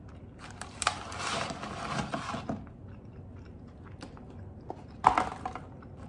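Cardboard fry carton rustling as French fries are shaken out of it onto a wooden board: a dense crackling rustle for about two seconds, then one short, sharp rustle of the carton about five seconds in.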